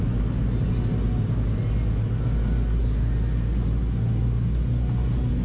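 A steady low rumble that holds at an even level throughout, with a couple of faint high chirps about two and two and a half seconds in.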